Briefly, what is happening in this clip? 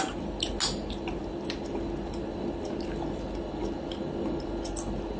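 Metal cutlery clinking and scraping on a dinner plate.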